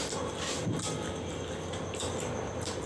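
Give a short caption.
Eating by hand from stainless steel plates: irregular small clicks and scrapes of fingers and food against the steel, over a faint steady hum.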